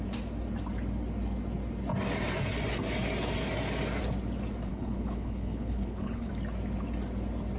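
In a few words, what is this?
running water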